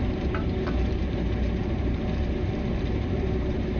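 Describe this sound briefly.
A steady mechanical hum of an engine running nearby, even throughout, with a few faint clicks of metal drill tooling being handled.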